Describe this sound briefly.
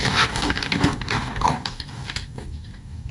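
Light scattered clicks and taps of hands handling a composite glider wing and its servo linkage parts.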